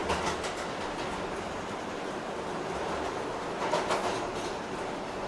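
Train running on rails, a steady rolling noise of wheels on track that swells briefly twice, about half a second in and again about four seconds in.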